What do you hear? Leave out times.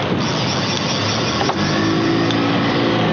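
Boat motor running steadily under wind and water noise.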